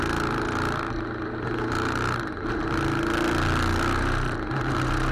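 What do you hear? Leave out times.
Motorcycle engine pulling away.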